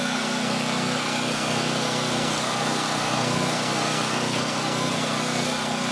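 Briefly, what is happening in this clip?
Powermat 3,000-watt portable generator's 212 cc single-cylinder four-stroke engine running at a steady speed while it powers a halogen work light.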